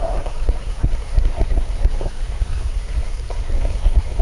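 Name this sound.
underwater water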